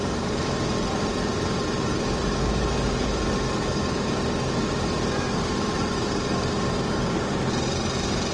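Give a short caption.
Steady mechanical hum of dental clinic equipment during a root canal procedure.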